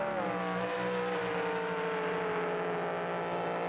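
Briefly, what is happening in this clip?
Drag-racing jet boats' engines running flat out down the course, a loud steady wail that slowly falls in pitch.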